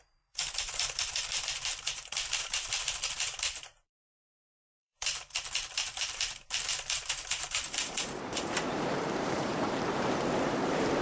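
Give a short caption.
Manual typewriter typing in rapid bursts of key strikes with short pauses between them.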